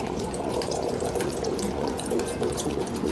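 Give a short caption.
Thick liquid soap mixture being stirred vigorously with a stick in a plastic bowl: a steady swirling slosh.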